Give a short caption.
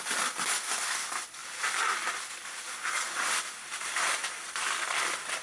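Clear plastic stretch wrap being pulled off a machine and bunched up by hand, rustling in irregular bursts.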